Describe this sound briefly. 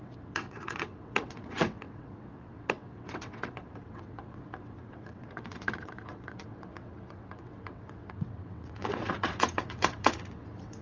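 Irregular plastic and metal clicks and clacks of hands taking apart a Dell OptiPlex 790 desktop: power-supply cable connectors being unplugged inside the steel case and the CPU heatsink fan being unclipped from the motherboard.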